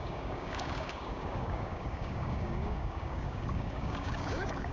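Wind buffeting the microphone outdoors, a steady low rumble, with a faint steady hum underneath.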